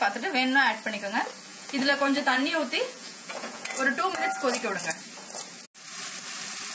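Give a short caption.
Thick masala gravy sizzling in a hot kadai as it is stirred, a steady frying hiss.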